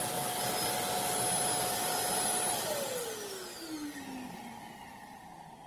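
Roomba i7+ Clean Base auto-empty station running its suction motor with a loud steady whine as it empties the robot's bin. About three seconds in the motor shuts off, and the whine falls in pitch as it winds down and the noise fades away.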